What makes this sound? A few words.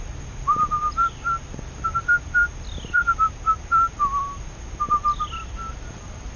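whistling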